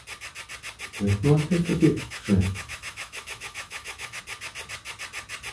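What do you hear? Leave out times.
Spirit box scanning through radio frequencies.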